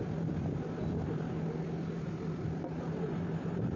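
Steady hum of an evaporative air cooler's fan running, with a single sharp click nearly three seconds in.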